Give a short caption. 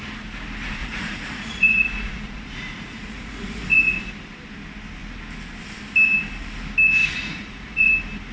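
Touchscreen control panel of a vacuum planetary centrifugal mixer beeping at each key press as settings are entered. The beeps are short, high and single, a couple dozen of them at irregular intervals. A few louder clicks fall among them, over a low steady hum.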